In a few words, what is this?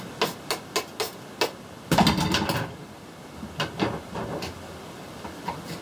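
knife chopping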